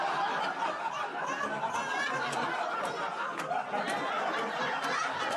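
Comedy club audience laughing together after a punchline, with scattered hand claps through the laughter.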